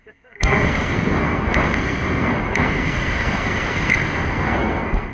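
Hot-air balloon's propane burner firing in one blast of about five seconds, a loud steady rushing noise that starts suddenly about half a second in and cuts off sharply, with a few sharp clicks over it.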